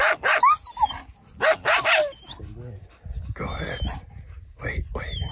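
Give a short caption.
Dogs barking in repeated runs of several quick, loud barks.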